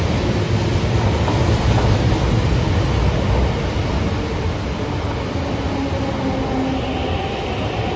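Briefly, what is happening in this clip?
MTR electric metro train pulling into the platform and slowing down: a loud rumble of wheels on rail that slowly eases off.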